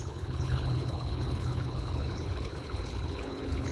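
Shallow woodland creek running over rocks: a steady, soft trickle and rush of water, with a low rumble and a thin, steady high tone underneath.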